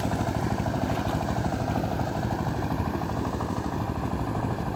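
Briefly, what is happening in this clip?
Two-wheel power tiller's engine running steadily under load as it works a flooded rice paddy after repair.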